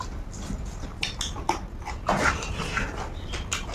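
Close-up eating sounds of people eating rice by hand: wet chewing and lip smacks in a run of short clicks, with a louder, longer smacking sound about two and a half seconds in.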